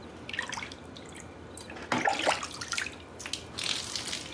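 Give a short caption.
Water splashing and sloshing in a plastic basin as a hand stirs it and a steel pot is dipped.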